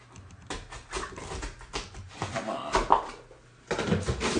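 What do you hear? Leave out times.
Cardboard trading-card box being torn open by hand.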